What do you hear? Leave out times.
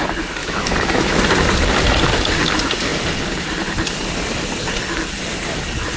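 Mountain bike riding down a steep dirt downhill trail: a continuous rush of tyre and wind noise with rattling clicks and knocks from the bike over bumps.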